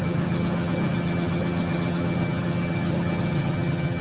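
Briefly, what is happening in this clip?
2003 Toyota Tacoma pickup engine idling steadily, heard at the exhaust tailpipe.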